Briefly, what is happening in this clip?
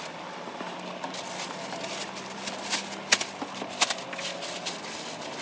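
A few sharp clicks and light knocks from people eating at a table, over a low steady background.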